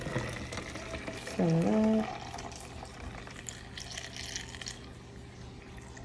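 Lemonade being poured from a spouted measuring cup through a funnel into plastic bottles: a steady stream of liquid filling. About a second in there is a brief, louder voice-like sound.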